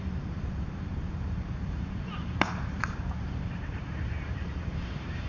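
Cricket bat striking the ball: one sharp crack about two and a half seconds in, followed by a smaller click, over a steady low background rumble.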